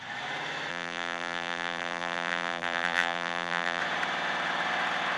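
Truck engine and exhaust heard from under the vehicle. The sound gets much louder about half a second in as the truck pulls away, then runs steady.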